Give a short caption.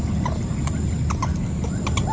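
Baby monkeys giving faint, scattered short squeals and calls while they scuffle, over a steady low rumble.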